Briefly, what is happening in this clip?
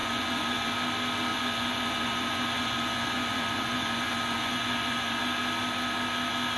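3 hp three-phase induction motor running on a variable-frequency drive set at 50 Hz: a steady motor hum with several constant whining tones above it, unchanging throughout.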